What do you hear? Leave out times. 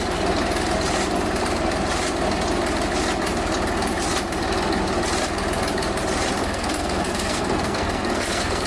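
Tractor's diesel engine running steadily while it drives a belt-driven chaff cutter off its rear wheel. The cutter's flywheel knives chop green fodder with a fast, continuous clatter.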